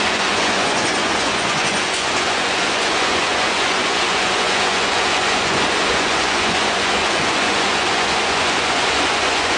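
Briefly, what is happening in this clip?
Steady rushing hiss inside the lower deck of an Alexander Dennis Enviro 400 double-decker bus on the move: the air conditioning is rather noisy and blows over the engine and road noise.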